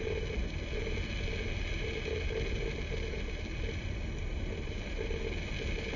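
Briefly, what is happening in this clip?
SUV driving slowly along a rough dirt trail: a steady low rumble of engine and tyres.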